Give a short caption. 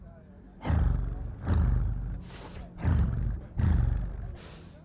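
Beatboxing into a microphone through a PA.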